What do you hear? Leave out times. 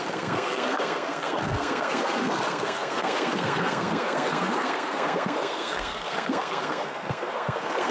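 Shallow river running over stones: a steady rush of moving water with faint scattered ticks.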